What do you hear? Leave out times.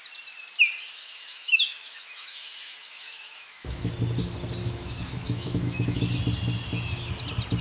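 Forest ambience: small birds chirping in short high calls.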